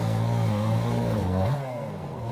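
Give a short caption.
Robin two-stroke petrol chainsaw cutting through a felled tree trunk, its engine pitch rising and falling over and over as the chain bites into the wood and eases off.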